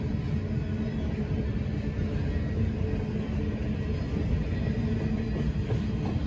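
Covered hopper cars of a Canadian Pacific freight train rolling past at close range: a steady, loud rumble of steel wheels on the rails.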